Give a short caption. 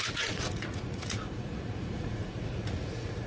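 Kitchen handling sounds.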